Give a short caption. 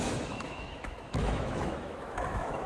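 Skateboard wheels rolling and decks popping and landing, giving sudden slaps and thuds.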